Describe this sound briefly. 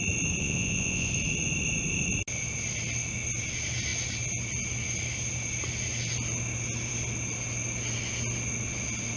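A night chorus of insects such as crickets, their steady high trills overlapping.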